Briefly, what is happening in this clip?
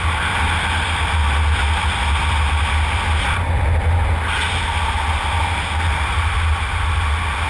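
Steady wind rushing over a helmet camera's microphone during flight under an open parachute, with a deep, fluctuating rumble of buffeting under a hiss.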